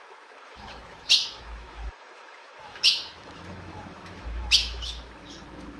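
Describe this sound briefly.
Female ultramarine grosbeak (azulão) calling.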